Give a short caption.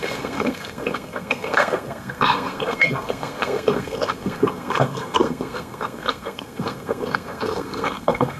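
Chewing a lettuce wrap of fried pork belly and kimchi, with many short crisp crunches throughout.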